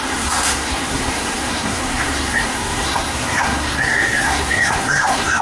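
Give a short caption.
Chihuahua puppy whimpering: a run of a dozen or so thin, high whines, many sliding down in pitch and a few held level.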